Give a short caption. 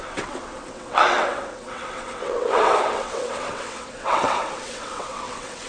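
A man breathing heavily and gasping, out of breath.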